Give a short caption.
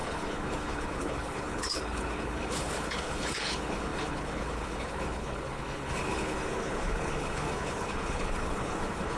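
Fishing boat's engine running steadily.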